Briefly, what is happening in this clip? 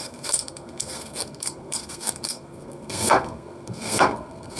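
Kitchen knife chopping food on a cutting board.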